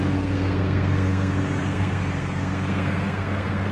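Steady drone of a distant motor, an even hum with its overtones that holds unchanged throughout.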